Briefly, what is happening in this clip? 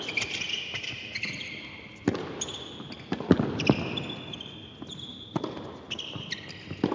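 A long tennis rally on a hard court.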